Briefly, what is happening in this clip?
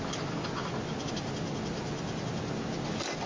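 Small steel bolts and tools being handled against a metal magnetic parts tray and the engine block.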